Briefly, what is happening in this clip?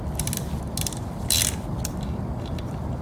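Small hand ratchet clicking in short, uneven runs as a hex-bit socket backs out the last bolt holding the shifter to a T56 transmission.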